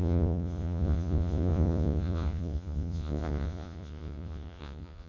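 Nukeproof Mega 275 enduro mountain bike descending a dirt trail at speed: wind buffeting the microphone over tyre noise on dirt and dry leaves, with frequent rattles and knocks from the bike over the bumps. It eases off a little near the end.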